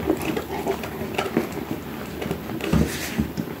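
A Rottweiler gnawing and nosing at a toy football to get a treat out of it: faint scattered clicks and scuffs of teeth and muzzle on the ball, with a soft thump about three seconds in.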